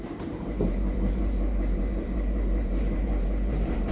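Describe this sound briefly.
A steady low hum, like a fan or electrical appliance running, with a few faint knocks.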